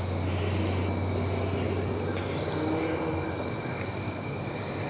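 Steady high-pitched chorus of crickets trilling, over a low rumble that fades about halfway through.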